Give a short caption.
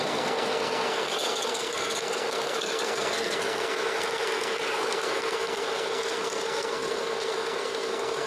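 G-scale model train running on a garden railway: a steady engine-like drone with wheels rattling over the track.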